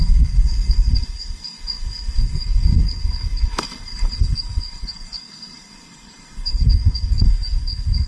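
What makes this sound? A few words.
wind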